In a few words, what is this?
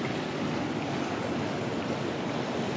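pool waterfall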